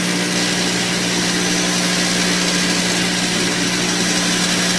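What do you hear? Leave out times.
Heat pump running in cooling mode: a steady low hum from the compressor over an even rush of air from the fan, unchanging throughout.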